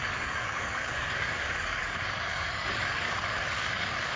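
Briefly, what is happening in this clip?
Small RC tank's electric drive motors and metal tracks running as it drives along, a steady, unchanging running noise.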